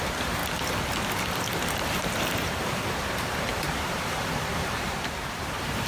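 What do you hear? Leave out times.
Water poured from a bottle into a white bowl, splashing onto the bowl, over a steady rushing noise from the river, with a few light clicks.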